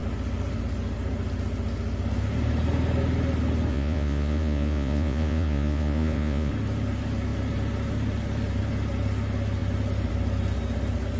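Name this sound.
outboard motor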